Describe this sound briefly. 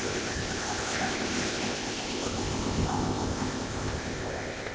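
Ocean surf breaking and washing up a sand and cobble beach: a continuous wash of water that swells and eases with each set of waves.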